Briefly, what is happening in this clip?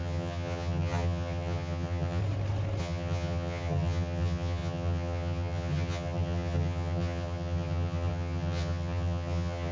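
A steady low mechanical hum at an even level, with a few faint clicks.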